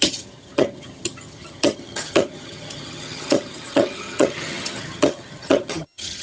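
A meat cleaver chopping chicken legs on a wooden log chopping block: about ten sharp chops at an uneven pace, then a sudden break near the end.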